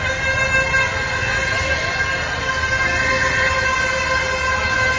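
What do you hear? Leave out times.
Crowd chatter and bustle of a busy open-air street fair, with a steady, unchanging pitched tone over it.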